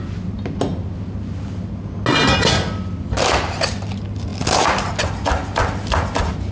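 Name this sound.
kitchen knife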